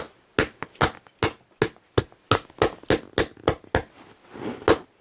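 A plastic fidget spinner being whacked with a blunt object to break it: about a dozen sharp knocks, two or three a second, with one last hit after a short pause near the end.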